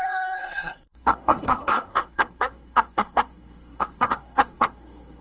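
Rooster imitation on a 1927 country blues record: one long crow that starts with a short rising glide and holds for about a second and a half, then a run of quick, sharp clucks, about five a second, with a short pause near the middle.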